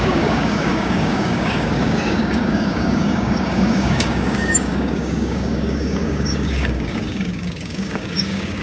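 A car passing on the road, with steady engine and tyre noise that dies away about six and a half seconds in.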